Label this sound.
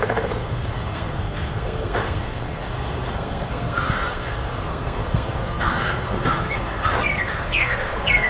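nature ambience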